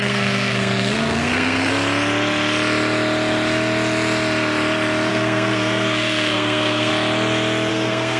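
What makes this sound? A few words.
truck engine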